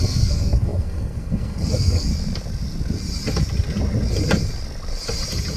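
Fishing boat on open sea: a steady low rumble of the hull and water, with short hissing washes every second or two and a few light knocks.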